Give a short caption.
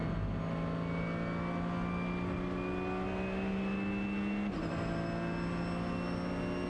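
A 2008 Porsche 911 GT3 Cup racing car's 3.6-litre flat-six, heard from inside the cockpit at full throttle. It climbs in pitch through the gears.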